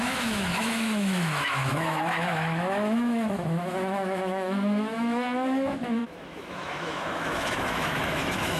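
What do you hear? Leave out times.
Rally car engines revving hard, their pitch climbing and dropping repeatedly through gear changes as cars accelerate and brake past the spectators.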